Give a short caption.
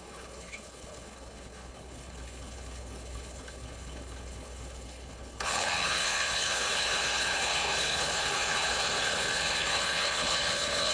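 Isuzu Giga truck's diesel engine idling with a steady low rumble that grows louder as the engine bay is approached.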